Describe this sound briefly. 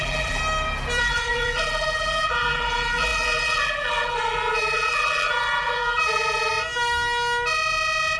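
Several classic emergency vehicles sounding their two-tone sirens at once, the high-low notes overlapping out of step, over the low rumble of their engines.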